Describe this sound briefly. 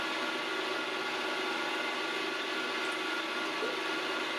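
Vertical milling machine running steadily, its motor and spindle giving a constant hum and whine.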